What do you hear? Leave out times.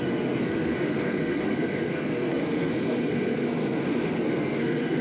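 Boeing 737-800 on short final, heard from inside the cabin: its CFM56 turbofan engines and the rushing airflow make a steady, even noise with a faint high whine, just before touchdown.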